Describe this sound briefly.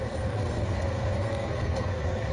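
Hot vegetable oil sizzling steadily as drops of thin besan batter fall in and fry into tiny mihidana pearls, with a steady low hum underneath.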